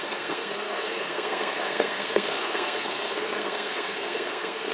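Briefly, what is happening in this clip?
Solid-propellant rocket motor firing in a static thrust test.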